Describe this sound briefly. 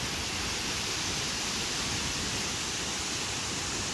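Great Falls of the Passaic River.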